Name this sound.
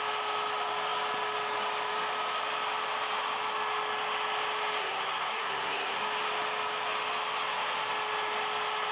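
CNC router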